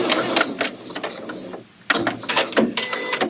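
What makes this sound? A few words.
sewing machine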